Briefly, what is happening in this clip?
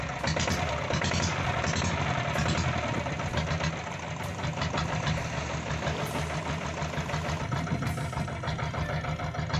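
Diesel engine of a converted Royal Enfield Bullet motorcycle running, with a continuous clatter.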